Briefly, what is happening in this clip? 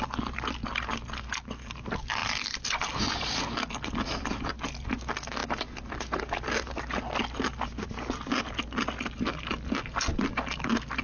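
Close-miked chewing of spicy stir-fried chicken drumsticks: wet, clicking mouth sounds throughout.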